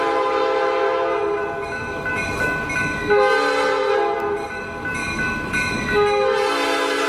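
Reading & Northern GP38-2 diesel locomotive blowing its multi-tone air horn for a road grade crossing as it approaches: a long blast that breaks off about one and a half seconds in, shorter sounds midway, and a long blast from about six and a half seconds in. Between blasts the rumble of the approaching diesel comes through.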